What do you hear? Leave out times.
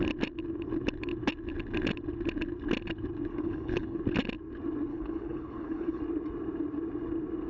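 Riding noise of a bicycle picked up by a camera mounted on the bike or rider: a steady hum and rumble, with frequent clicks and rattles as the mount jolts over the path.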